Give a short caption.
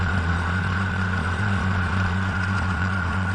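Honda Grom's 125 cc single-cylinder engine running at a steady road cruise, with wind rush over the bike.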